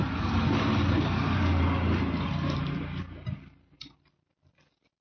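Engine noise from a passing motor vehicle, with a steady low hum under it, holding loud for about three seconds and then fading away. A few small clicks follow near the end.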